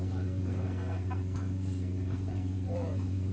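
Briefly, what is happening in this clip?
A steady low machine hum runs under distant voices and shouts from people on a basketball court. A few sharp knocks cut through.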